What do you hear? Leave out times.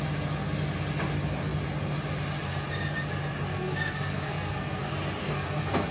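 Truck-mounted borewell drilling rig running steadily, its engine and air compressor drilling while compressed air blows rock dust out of the hole.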